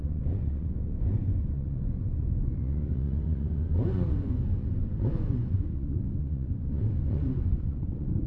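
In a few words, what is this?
motorcycle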